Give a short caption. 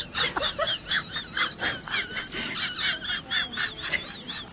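Rapid, high-pitched twittering and chirping of small birds.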